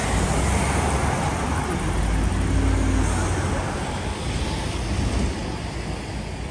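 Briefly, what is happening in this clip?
Road traffic: cars passing close by on a busy street, a dense rush of tyre and engine noise.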